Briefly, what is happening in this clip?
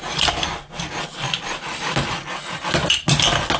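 Rustling, crinkling and scattered taps of a foil-faced StP sound-deadening sheet being handled and wrapped around a plastic sewer pipe.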